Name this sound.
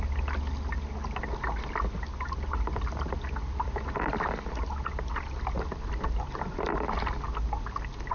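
kayak paddle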